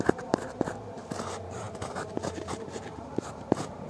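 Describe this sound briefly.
Black ink pen nib scratching across textured paper in short strokes, with many small ticks as the nib lifts and sets down again.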